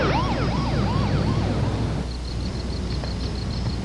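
Fire truck siren yelping, its pitch sweeping up and down about two to three times a second, fading out a little past halfway, with a low steady rumble underneath.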